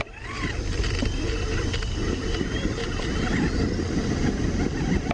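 Electric RC monster truck (Traxxas Summit with a Castle Mamba Monster X brushless system) crawling over dirt: a thin motor whine rises steadily in pitch about two and a half seconds in as the throttle is fed. Under it runs a rough crunch of tyres and drivetrain over a steady low rumble, and the sound cuts out briefly about half a second in and again near the end.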